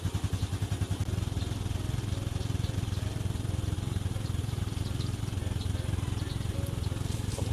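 Yamaha Sight's single-cylinder four-stroke engine idling steadily with an even, rapid pulse, just after starting, while it warms up so the oil will drain faster. The sound cuts off abruptly near the end.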